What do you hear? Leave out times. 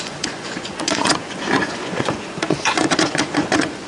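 Handling noise from a handheld microphone being carried: scattered light clicks and rustles at irregular moments.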